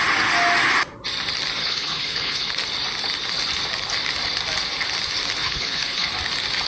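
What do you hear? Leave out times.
Steady hiss of heavy rain pouring onto floodwater.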